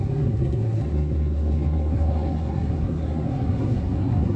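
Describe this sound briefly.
MAN Lion's City city bus heard from inside the passenger cabin: its six-cylinder diesel engine and drivetrain drone as the bus drives.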